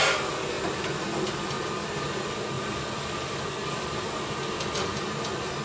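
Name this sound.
hot glass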